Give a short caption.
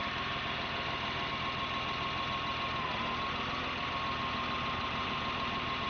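Caterpillar 950H wheel loader's six-cylinder diesel idling steadily with a misfire. The mechanic puts the misfire down to one faulty injector that is not firing properly.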